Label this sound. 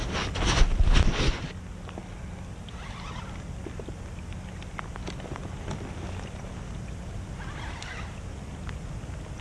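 knocking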